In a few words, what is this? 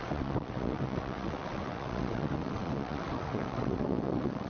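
monorail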